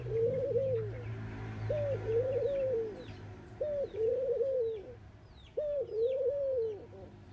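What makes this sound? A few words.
dove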